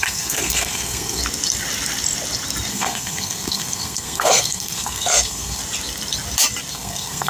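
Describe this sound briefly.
Pandan leaves deep-frying in a small pan of oil over a wood fire: a steady sizzle with irregular sharp pops and crackles.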